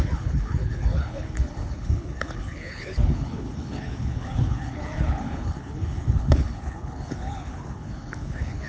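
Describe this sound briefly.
Distant voices of players and spectators chattering over a low background rumble.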